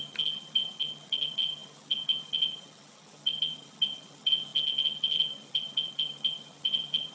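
Ludlum survey meter with a pancake Geiger probe chirping from its audio speaker: short high beeps at irregular, random intervals, about three to four a second, each one a detected count. The probe is held to a rain-soaked paper towel, and the rate, about 200 counts per minute, is well above the background of about 20 to 50.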